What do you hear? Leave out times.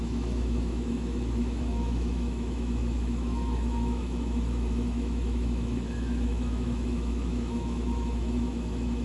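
A steady low machine hum of kitchen appliances.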